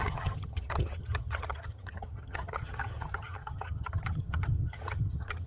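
A dog nosing and licking at a plastic hamburger-shaped treat puzzle toy to get at the snacks inside, making irregular plastic clicks and knocks as the toy's layers shift. A low rumble sounds in the second half.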